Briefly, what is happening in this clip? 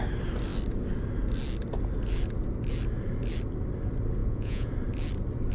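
Spinning reel's drag ratcheting in about fifteen short, separate bursts as line is pulled off the spool.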